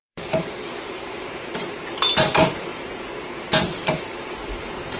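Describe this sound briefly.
Parallel-gap resistance weld head clicking as its electrodes press down and weld 40-gauge wire onto stainless steel disks.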